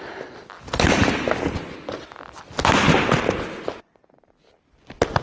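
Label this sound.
punches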